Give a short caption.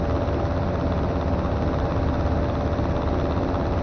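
Comco Ikarus C42C microlight's engine and propeller droning steadily in cruise flight, with a constant engine note and airflow noise.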